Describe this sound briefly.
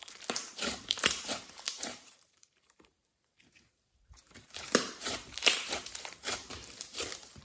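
Hands squeezing, stretching and pressing thick slime with clay and glitter mixed in, giving a dense wet crackling and clicking.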